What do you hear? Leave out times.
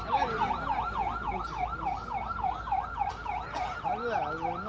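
Police escort siren on a VIP convoy in a fast yelp.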